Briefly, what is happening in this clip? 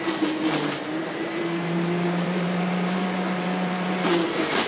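Electric juicer motor running while carrots are juiced, its hum sagging in pitch and recovering several times.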